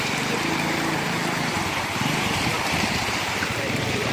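Floodwater rushing steadily over a road, a continuous even rush of flowing water.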